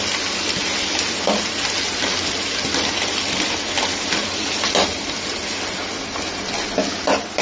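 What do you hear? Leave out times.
Sliced onions sizzling in hot oil in a pan, being fried until brown.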